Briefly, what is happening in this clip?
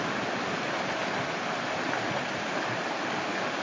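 River water rushing and churning between boulders in a steady roar.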